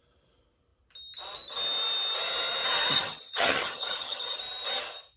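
Cordless Ryobi drill running under load as it bores a mounting hole in a motorcycle's rear bodywork, with a steady high motor whine. It starts about a second in, swells to its loudest around three and a half seconds in, and stops just before the end.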